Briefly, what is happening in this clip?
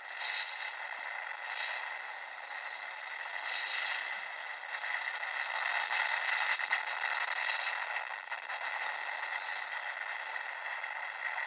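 Steady radio static hiss from an analog FPV video link's audio, played through the ground monitor's speaker.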